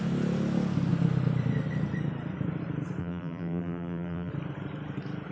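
A motor vehicle engine running with a steady low drone that swells for a moment about half a second in and then eases off.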